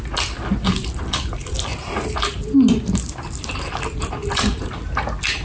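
Close-up mouth sounds of people eating rice, fried egg and eggplant sambal by hand: chewing with frequent small wet clicks and smacks. A short hummed 'mm' about two and a half seconds in is the loudest moment.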